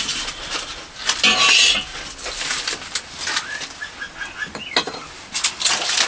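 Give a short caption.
Metal spatula scraping and clinking against a frying pan in short, irregular bursts.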